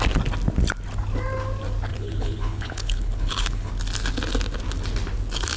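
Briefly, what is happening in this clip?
Biting into and chewing steamed corn on the cob: repeated short crunches as kernels are bitten off the cob, with chewing in between, over a steady low hum.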